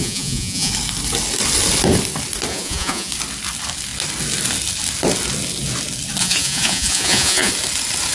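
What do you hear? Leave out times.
Chicken drumsticks sizzling on a hot charcoal kettle grill, with sharp irregular clicks of metal tongs and a fork against the grate as the pieces are turned.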